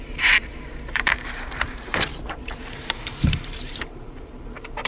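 Plastic screen-protector film being peeled off a smartphone's display: a short hiss, then scattered crackles and sharp clicks, loudest just after a second in. A soft low thump comes about three and a half seconds in.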